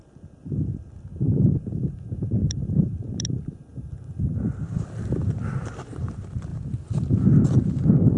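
A few short, sharp high clicks from a handheld SOEKS dosimeter held over the ground, set against louder irregular low rumbling and thudding close to the microphone.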